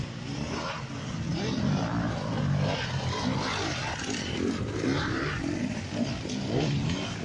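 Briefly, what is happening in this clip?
Several enduro dirt-bike engines as the bikes are ridden past one after another, the throttle opening and closing so the engine note keeps rising and falling.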